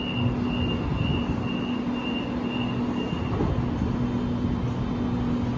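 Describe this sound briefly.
A train standing or running slowly at a station platform, humming steadily.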